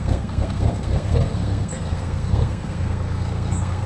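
Mitsubishi Fuso dump truck's diesel engine running at low revs as the loaded truck creeps along a dirt track, a steady low rumble.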